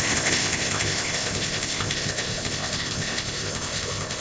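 Twin-cylinder model steam engine running on compressed air, giving a steady hiss of exhaust air over a dense mechanical din.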